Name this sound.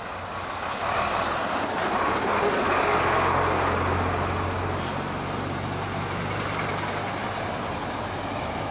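truck traffic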